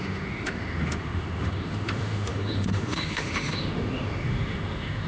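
Small metal clicks and clinks of a tow bar's fittings and locking pin being handled and fitted to a car's front mounting brackets, with two sharper metallic knocks about two and a half seconds in, half a second apart. A steady low hum runs underneath.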